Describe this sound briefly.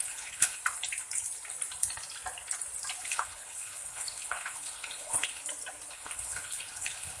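Breadcrumb-coated chicken and egg strips deep-frying in a pan of hot oil: a steady sizzle with many small pops and crackles.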